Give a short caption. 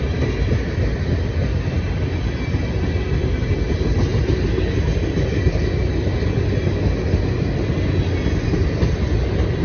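A freight train's cars rolling past, with a steady, even rumble of steel wheels on the rails.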